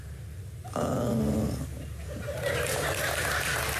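A short vocal sound about a second in, then a studio audience clapping from near the end.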